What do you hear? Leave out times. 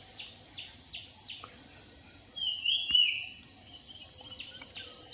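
A steady high-pitched insect chorus from the forest, with birds giving scattered short chirps and whistles over it and a few brief rustles.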